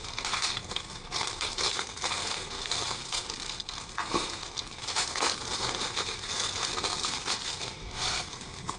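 Clear plastic bag crinkling and crackling in the hands as a new dipstick tube is pulled out of its packaging, with many sharp crackles throughout, the loudest about halfway through.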